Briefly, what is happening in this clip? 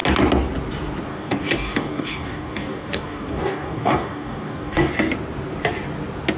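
Laser-cut wooden pieces clicking and knocking against each other and the tabletop as they are handled and set down.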